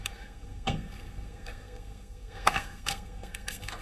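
A few scattered clicks and light taps of hands handling the opened plastic vacuum housing and its battery pack; the sharpest comes a little past halfway.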